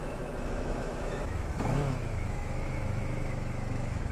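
Kawasaki Ninja 650's parallel-twin engine running under way, with the engine note changing pitch about halfway through.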